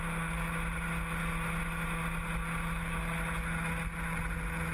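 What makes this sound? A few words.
engine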